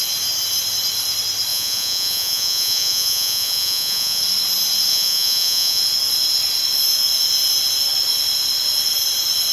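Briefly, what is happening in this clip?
Jungle insect chorus: several steady, high-pitched insect calls layered together, without a break.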